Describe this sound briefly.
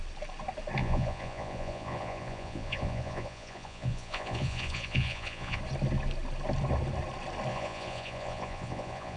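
Canoe being poled down a fast, flooded creek: rushing water against the hull and a low rumble, with irregular knocks and bumps.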